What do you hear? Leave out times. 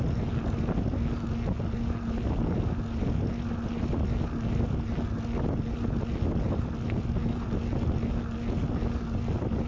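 Wind buffeting the microphone of a camera mounted on a moving mountain bike, with a steady droning hum under it.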